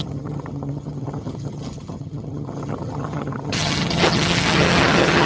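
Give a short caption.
Wind buffeting a handheld 360 camera's microphone as a skier goes downhill, mixed with the hiss and scrape of skis on groomed snow.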